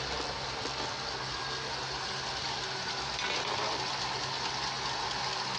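Traub A32 automatic lathe running: a steady motor hum under an even hiss of cutting coolant pouring and splashing over the tool and workpiece. A small click about half a second in and a sharper metallic clatter about three seconds in.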